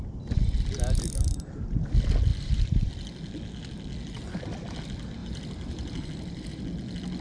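Spinning reel being cranked while a hooked fish is played in on a bent rod, under a low rumble that is heaviest in the first three seconds; a brief voice about a second in.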